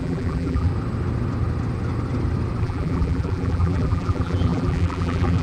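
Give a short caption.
Diesel freight locomotive idling with a steady low rumble, with three short hisses of released air from its air system.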